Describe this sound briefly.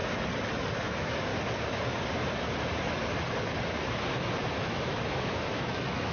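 Steady rush of falling water from the seven-tiered Fudō Nanae-no-taki waterfall, heard across the gorge.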